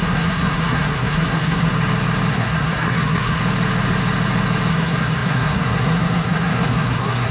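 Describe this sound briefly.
Blue Bird school bus engine idling steadily.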